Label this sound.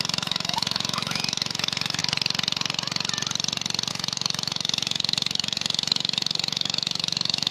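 motorboat engine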